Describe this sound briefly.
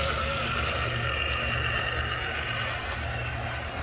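Electric motor and drivetrain whine of a Cross RC Demon SU4 scale rock crawler crawling over rock, drifting slightly in pitch with the throttle, over a steady low rumble of wind on the microphone.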